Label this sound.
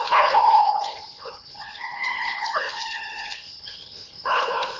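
rooster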